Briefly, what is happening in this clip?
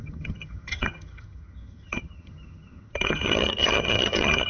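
Concrete paver pieces clinking and knocking as they are handled and set down on the pool deck pavers, a few separate knocks.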